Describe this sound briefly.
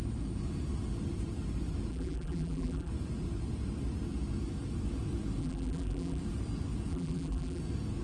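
Steady cabin noise heard from a window seat of a Boeing 737-800 on approach: a constant low rumble of its CFM56 engines and the airflow over the fuselage.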